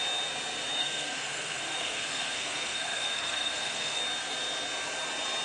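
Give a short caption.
Revlon One-Step volumizing hot-air brush switching on and running steadily.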